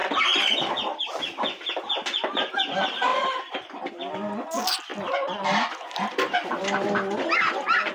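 A flock of chickens clucking and calling while they feed together from a bowl of rice, with quick runs of short repeated calls.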